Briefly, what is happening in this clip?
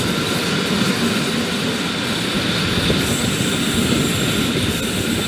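Steady rolling rumble of trains running on the track, with no break, heard as a freight train of covered coil wagons and a pair of electric locomotives goes by.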